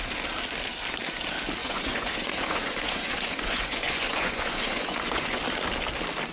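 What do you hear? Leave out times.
Tyres of an e-mountain bike rolling over the ground while riding: a steady noisy hiss full of small clicks and rattles, with wind rumbling on the microphone.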